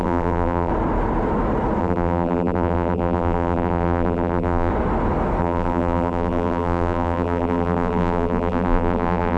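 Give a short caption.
Electric train of the Tozai and Keishin lines running through a tunnel, heard from the driver's cab: a steady rumble of wheels on rail with a constant motor hum.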